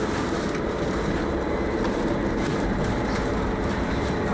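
Inside a moving trolleybus: steady running and road noise with scattered clicks and rattles from the body.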